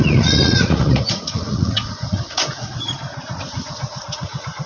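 Motorcycle engine running, then easing off and dropping to idle a little over a second in. It then idles with a regular putter of about eight beats a second. A short high chirp sounds about half a second in, and a few sharp clicks follow.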